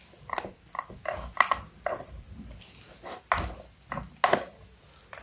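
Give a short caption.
Plastic spatula scraping and tapping against a plastic mold tray as damp powder mix is pressed and shaped into the molds.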